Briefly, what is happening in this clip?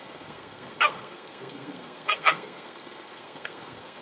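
Puppies barking in short bursts while playing tug of war over a cloth.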